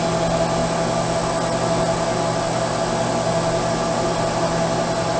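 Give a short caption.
Enclosed CNC vertical mill running a program: steady whine and hum of the spindle and machine.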